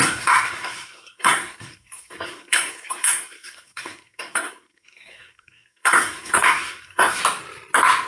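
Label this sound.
table tennis ball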